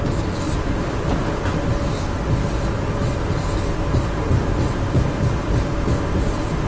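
Dry-erase marker writing on a whiteboard: a run of faint, short strokes as words are written out.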